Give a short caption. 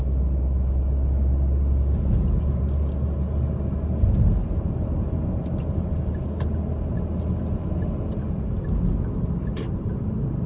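Car driving in city traffic: a steady low rumble of engine and road noise.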